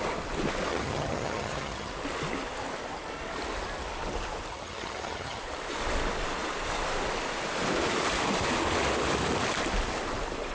磯崎村, Fengbin Township - Small pier
Small pier, sound of water streams, The weather is very hot
Zoom H6 MS+ Rode NT4
Hualien County, Fengbin Township, 花東海岸公路